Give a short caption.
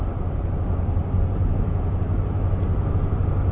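Steady engine and tyre rumble heard from inside a pickup truck's cab while it drives at speed on a paved road.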